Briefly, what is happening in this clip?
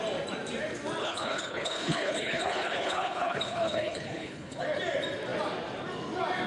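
Spectators and coaches shouting at the wrestlers in a large, echoing gym, overlapping unintelligible voices, with scattered short knocks and thuds.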